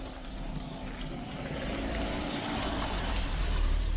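A car driving past close by on a wet road, its tyres hissing on the wet asphalt. The hiss and a low engine rumble grow steadily louder as it approaches, loudest near the end as it passes.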